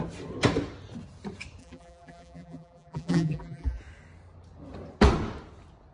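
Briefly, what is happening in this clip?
A 1995 Honda Civic's door being worked: several clunks and knocks as the door opens and things are handled inside the car.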